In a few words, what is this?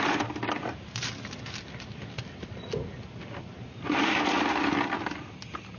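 stones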